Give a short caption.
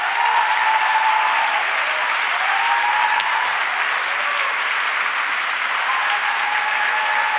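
Large audience applauding steadily, starting right away and holding throughout.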